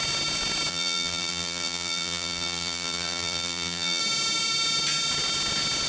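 Compressed-air paint spray gun hissing steadily while it sprays paint.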